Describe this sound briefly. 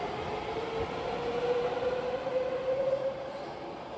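Taipei Metro C371 electric train pulling out of an underground station. Its traction motors whine, rising in pitch as it accelerates over the wheel and rail noise.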